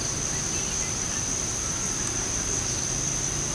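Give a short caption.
Insects in the trees droning steadily: one continuous high-pitched tone with a fainter, higher one above it, and a few faint clicks.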